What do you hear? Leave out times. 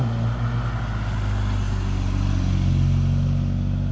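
A Ford hatchback's engine pulling through a hairpin bend. After a sudden cut, motorcycles pass one after another, their engine pitch falling and rising as they slow into the curves and accelerate out.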